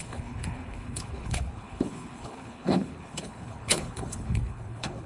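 Caulking gun clicking and knocking as it is squeezed to run a bead of sealant around the base of a chimney collar on a steel boat roof, with a string of sharp clicks, the loudest about four seconds in, over a low background rumble.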